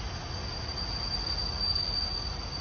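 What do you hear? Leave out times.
Freight cars rolling past, a steady low rumble of wheels on rail that grows louder.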